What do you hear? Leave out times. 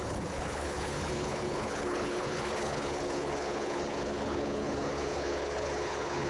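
Kawasaki BK117C-2 helicopter running at lift-off power: twin turboshaft engines with a steady whine over the rotor noise as it lifts from the pad and climbs away.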